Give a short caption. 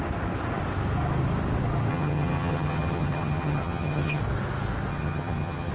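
Wind buffeting the microphone, a steady rushing noise.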